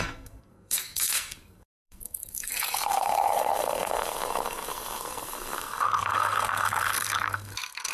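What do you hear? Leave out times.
A wooden muddler knocking and clinking against a glass bottle as it crushes watermelon pieces.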